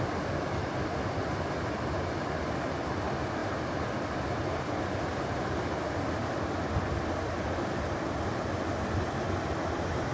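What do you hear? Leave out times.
Small waterfall cascading over rock ledges into a pool: a steady, unbroken rush of falling water.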